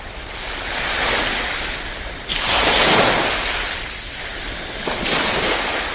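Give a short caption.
Sea waves washing in.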